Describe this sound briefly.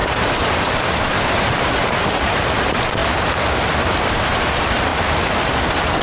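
Steady rain falling, an even hiss dotted with the occasional tick of a single drop.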